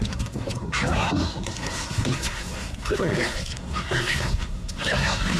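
Wind rumbling on the microphone, with a few short wordless vocal exclamations and some light handling clicks.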